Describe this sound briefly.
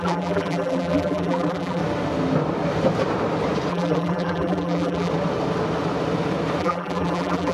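Demolition excavator's engine and hydraulics running steadily as its steel jaws crush concrete floor slabs, with broken concrete clattering down and a few sharper knocks.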